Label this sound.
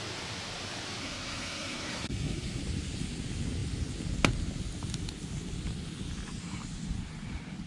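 campfire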